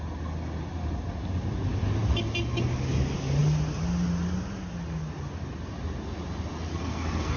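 Suzuki Jimny's engine pulling through deep floodwater, with the rush and splash of its bow wave throughout. The revs rise about one and a half seconds in and ease off again about two seconds later.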